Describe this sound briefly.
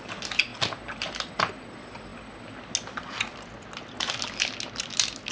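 Sporadic crunches of a snack being chewed.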